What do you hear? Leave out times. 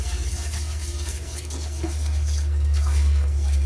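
Wire whisk beating a thick, lumpy béchamel sauce in a stainless-steel skillet: the wires scrape and clink against the pan.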